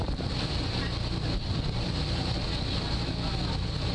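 Passenger ferry underway: a steady low engine rumble mixed with the rush of water, with wind on the microphone.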